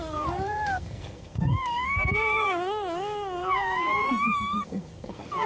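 Newborn puppies, about two days old, whining and crying in high, wavering cries: two overlap at the start, a long wobbling cry runs from about one and a half seconds in, and another begins near the end. A soft thump comes just before the long cry.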